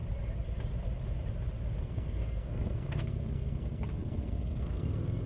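Motorcycle engines idling at a stop, including the rider's own Harley-Davidson trike and several bikes around it, as picked up by a microphone inside a helmet with the visor partly open. It is a steady low rumble that grows somewhat louder from about three and a half seconds in.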